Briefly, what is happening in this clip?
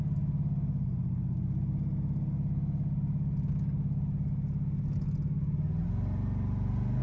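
Twin-turbocharged Dart 383 cubic-inch stroker V8 of a 1955 Chevrolet 3100 pickup, heard from inside the cab while driving. It holds a steady cruising drone.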